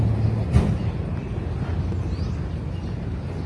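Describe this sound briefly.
Street traffic.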